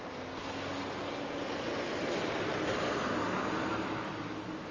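Street traffic: a motor vehicle passing close by, its engine and tyre noise swelling to a peak about three seconds in and then fading.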